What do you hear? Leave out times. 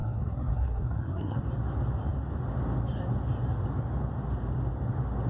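Interior running noise of an AREX 1000 series electric train at speed.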